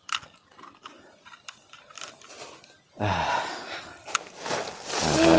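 Black plastic bag rustling and crinkling, starting about three seconds in after a few faint clicks, with a brief breathy vocal sound near the end.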